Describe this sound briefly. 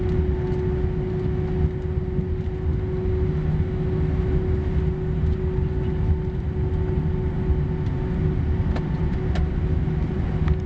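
Airbus A319 jet engines at taxi power, heard inside the cabin from a seat over the wing: a steady drone with one constant tone running through it.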